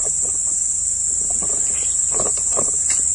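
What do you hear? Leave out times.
Steady high-pitched insect chorus drones without a break.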